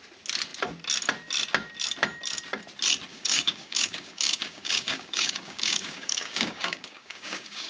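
Hand ratchet with a 15 mm socket clicking in quick, even strokes, about four clicks a second, as it backs out the AC compressor mounting bolts.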